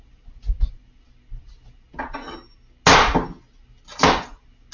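A kitchen knife knocking against a wooden cutting board while celery is cut: a few light taps, then two loud, sharp knocks about three and four seconds in.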